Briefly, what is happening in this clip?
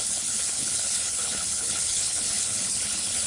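Chopped onions and curry leaves sizzling in hot oil in a kadai, a steady frying hiss, while a wooden spatula stirs them with a few soft scrapes against the pan.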